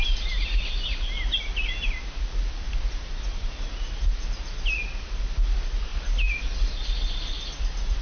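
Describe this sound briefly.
Small songbirds singing and calling: short chirps and quick trills come again and again, over a low steady rumble.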